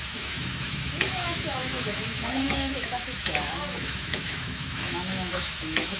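Diced pork sizzling in hot oil in a frying pan as it is stirred with a spatula, the spatula striking the pan with a few sharp clicks.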